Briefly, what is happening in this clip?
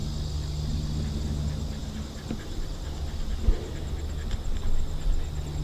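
Steady high insect buzzing over a low rumble.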